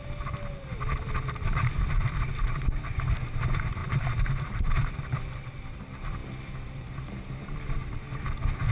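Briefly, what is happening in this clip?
Boots sliding and scraping down a steep snow slope in a standing glissade: a continuous rough rushing hiss with wind on the microphone and irregular knocks.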